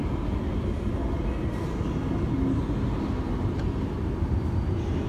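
Steady low background rumble, even throughout, with no distinct events.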